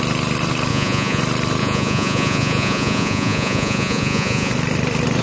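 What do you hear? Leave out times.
Small petrol engine of a water pump running steadily.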